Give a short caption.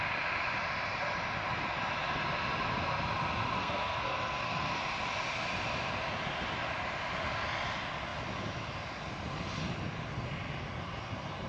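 Airliner jet engines at takeoff power: a climbing Airbus A320 passing with a loud whine of several tones.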